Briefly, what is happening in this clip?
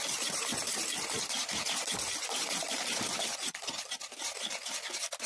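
Wire whisk beating eggs and sugar in a ceramic bowl: a fast, even run of scraping, clicking strokes, with light clinks of the wires against the bowl.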